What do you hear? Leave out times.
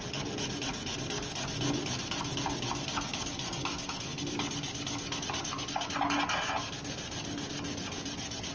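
Felt-tip marker scratching on paper in rapid back-and-forth strokes as a diamond is coloured in.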